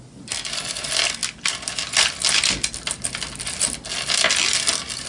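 Crinkling, rustling handling noise with many small sharp clicks, as jewelry and its packaging are moved around by hand. It starts about half a second in, and the loudest click comes about two seconds in.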